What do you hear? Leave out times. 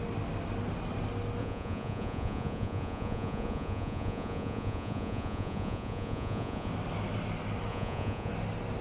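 Heavy diesel engines run at a steady low drone, with road traffic passing close by.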